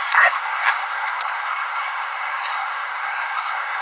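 Steady outdoor hiss, with two short, sharp sounds within the first second.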